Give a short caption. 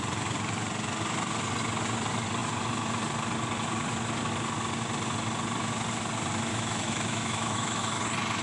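Small engine-powered rice thresher running steadily as bundles of rice stalks are fed into its drum.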